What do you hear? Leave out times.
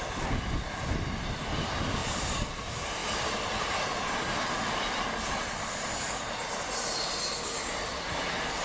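Container wagons of a freight train rolling past at speed: a steady rumble and roar of steel wheels on rail, with brief high wheel squeals now and then.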